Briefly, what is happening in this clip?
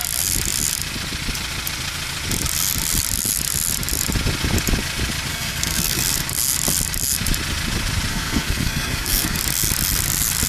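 Fishing boat's engine running steadily at trolling speed, a low rumble.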